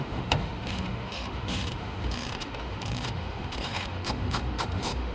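Hand ratchet clicking in short back-and-forth strokes, about ten in a row, while backing out the bolts that hold the airbag behind the steering wheel. A single sharp click comes just under half a second in.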